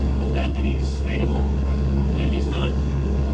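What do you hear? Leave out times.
Steady, loud low engine drone heard inside the cabin of a military plane in flight.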